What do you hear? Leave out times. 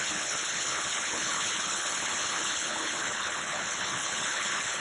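N gauge model trains running on several tracks at once: a steady whirring hiss of small motors and wheels on rail, swelling and fading as trains pass close by, with a faint motor whine underneath.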